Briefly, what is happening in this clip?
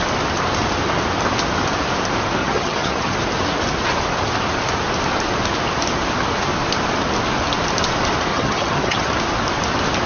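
Steady rain, an even hiss with scattered sharper ticks.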